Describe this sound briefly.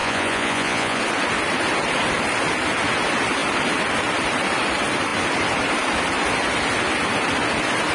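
Heavy rain falling steadily on gravel and puddled ground: a dense, even hiss, with a few sharper drop ticks here and there.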